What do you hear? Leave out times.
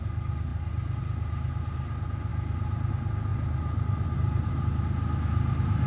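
Diesel freight locomotives approaching, their engine rumble growing steadily louder.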